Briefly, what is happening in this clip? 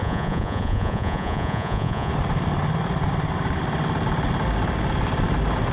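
Motorcycle running at road speed, engine and wind noise heard from on the bike, steady throughout, while riding through a road tunnel.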